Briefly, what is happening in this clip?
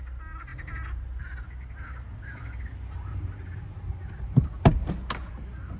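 Birds chirping over a steady low rumble, with a few sharp clicks and knocks from handling the car's interior fittings.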